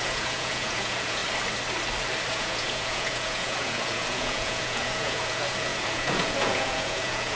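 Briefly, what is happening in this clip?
Steady rush of running water, with faint steady hums underneath.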